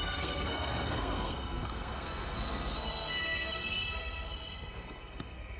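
Horror film score: several dissonant high tones held over a low rumble, fading through the second half.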